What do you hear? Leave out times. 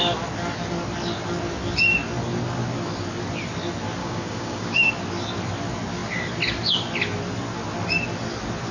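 Woodland songbirds calling.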